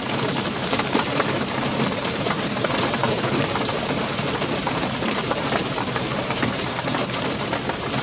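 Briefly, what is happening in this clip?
Light rain falling steadily in a pine forest: a continuous hiss dotted with the patter of many small drops.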